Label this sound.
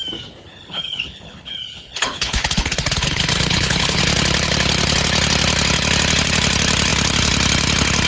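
air engine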